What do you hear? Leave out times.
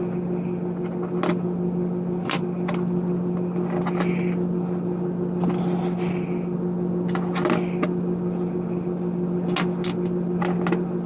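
Scattered sharp clicks and taps of needle-nose pliers, wire and a plastic model engine being handled on a workbench.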